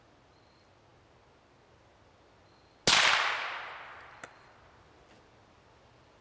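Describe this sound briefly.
.22 LR rifle with a homemade rebar barrel firing Federal rounds.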